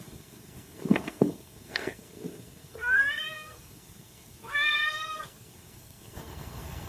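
Domestic cat meowing twice, two short calls about a second and a half apart, after a few soft knocks.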